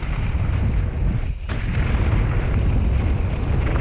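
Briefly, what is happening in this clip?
Wind buffeting the GoPro's microphone over the rolling rumble of mountain-bike tyres on loose gravel and rock, with the bike rattling and a few sharp knocks from rocks or the suspension.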